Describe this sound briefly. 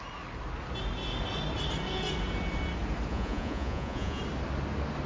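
Road traffic ambience.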